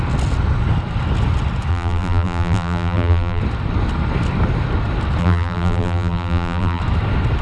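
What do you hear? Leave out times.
Wind buffeting the microphone of a camera on a moving road bicycle: a steady, low rumble.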